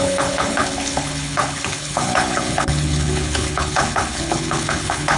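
Wooden spatula tapping and scraping in a nonstick wok, breaking up scrambled egg among frying vegetables, with a soft sizzle underneath. The taps come irregularly, about two or three a second.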